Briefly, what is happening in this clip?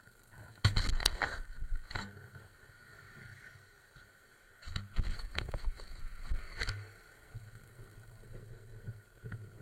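Yamaha R15 motorcycle's single-cylinder four-stroke engine running while riding, a steady low hum.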